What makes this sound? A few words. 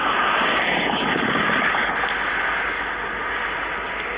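train horn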